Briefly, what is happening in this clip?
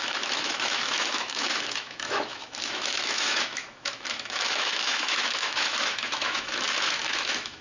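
Metallic anti-static bag crinkling as it is handled.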